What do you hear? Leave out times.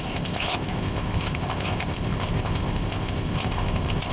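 Fingers squeezing and mixing fried rice with curry gravy, making irregular wet, sticky squelches and clicks over a steady low hum.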